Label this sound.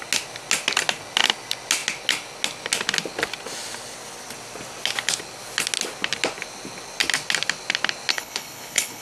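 clicking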